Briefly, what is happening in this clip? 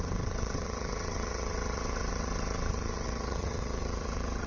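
An engine running steadily at idle, an even low hum that holds the same pitch throughout.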